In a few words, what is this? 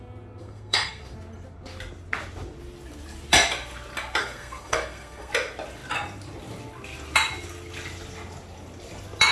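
kitchen utensils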